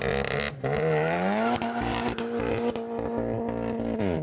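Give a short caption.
Seat León Cupra Black Carbon's turbocharged four-cylinder pulling away under acceleration.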